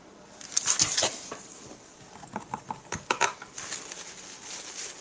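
Quick clicks and light clatter of small painting tools being handled and set down, in two short clusters about a half and two and a half seconds in.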